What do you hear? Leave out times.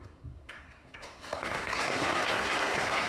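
An audience of schoolchildren applauding: a few scattered claps.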